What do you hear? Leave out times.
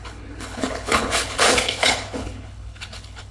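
Unboxing handling noise: packaging and small plastic parts being picked up, rustled and set down in a foam tray.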